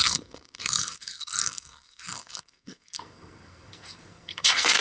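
Plastic bread wrappers crinkling and crackling as packaged cream breads are handled: scattered short crackles at first, then a dense, louder run near the end.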